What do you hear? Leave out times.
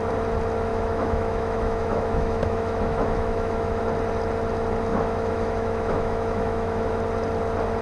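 Steady electrical hum with a constant mid-pitched tone over a low drone, unchanging throughout.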